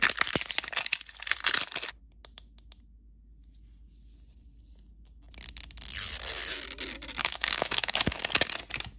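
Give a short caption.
Plastic wrapping on an L.O.L. Surprise doll ball being torn and crinkled by hand. It comes in two long stretches of crackling and rustling, with a couple of sharp plastic clicks before them.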